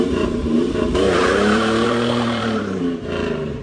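Pontiac Fiero Formula's 2.8-litre V6 revving as the car pulls away and drives off. The engine note climbs, then swells and falls away, with a rush of hissing noise at its loudest.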